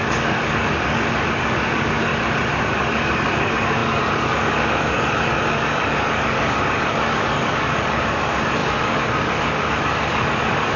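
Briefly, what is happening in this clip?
Scania K320UB city bus running, heard from inside the passenger cabin: a steady drone of engine and running gear with a constant low hum, unchanging throughout.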